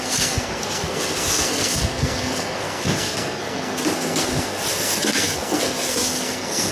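Laptop packaging being handled: cardboard flaps, foam end pieces and a plastic sleeve rustling and scraping, with light knocks against the box.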